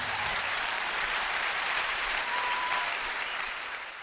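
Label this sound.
applause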